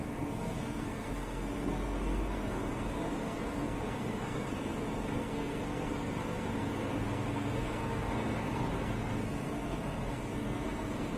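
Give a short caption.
Semi truck's diesel engine running steadily at low speed, heard from inside the cab as the truck pulls slowly away.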